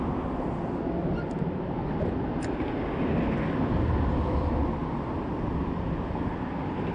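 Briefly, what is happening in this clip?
Steady rumble of traffic on the highway bridge overhead, with a few faint ticks.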